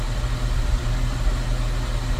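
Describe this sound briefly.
Steady low rumbling hum of an ambient background noise bed.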